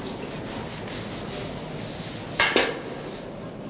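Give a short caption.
Floorcloths scrubbed by hand over a wet, hard tiled floor: steady rubbing strokes.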